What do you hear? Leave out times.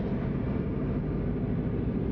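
Car engine and road noise heard from inside the cabin of a moving car.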